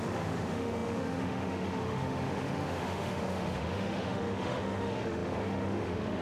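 Off-road vehicle engines running steadily as the vehicles drive through shallow lake water.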